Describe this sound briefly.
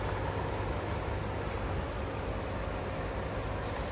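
Steady drone of a car being driven, heard from inside the cabin.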